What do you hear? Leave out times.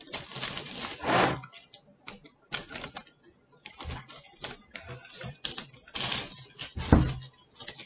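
Wooden clothes pegs being clipped onto wax-paper-wrapped book pages: irregular clicks and paper rustles as the pages and paper are handled.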